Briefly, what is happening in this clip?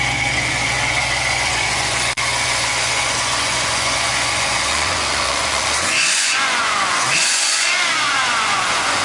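1966 Ford Mustang's modified 302 small-block V8, built to over 420 hp, idling steadily.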